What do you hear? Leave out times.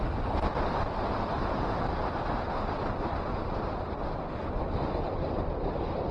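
Wind rushing over the microphone of a motorcycle riding at speed.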